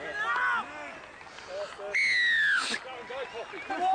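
Referee's whistle: one blast of just under a second that drops slightly in pitch, marking a try scored beside the posts. Players shouting around it.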